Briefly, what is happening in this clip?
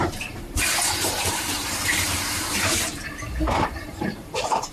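Crockery clinking and clattering as dishes are handled at an open dishwasher, in many short knocks.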